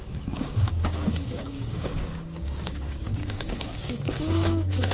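Cardboard packaging being handled around a cordless impact wrench: scattered light taps, rustles and crinkles as the cardboard sleeve and insert are moved by hand.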